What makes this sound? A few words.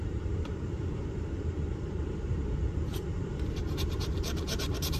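scratch-off ticket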